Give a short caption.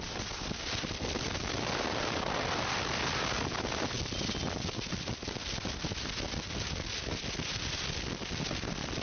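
Wind rushing over the microphone of a camera on a moving motorcycle.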